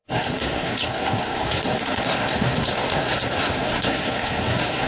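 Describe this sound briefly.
Battered chicken pieces deep-frying in hot oil in a pan.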